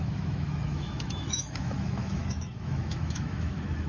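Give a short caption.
Light metal clinks of a bolt and tools against a stainless-steel exhaust pipe and its mounting bracket as the pipe is fitted to a motorcycle, a few scattered through, over a steady low rumble.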